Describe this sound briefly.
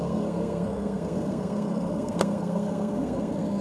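Small outboard motor on a small bass boat running steadily at low speed.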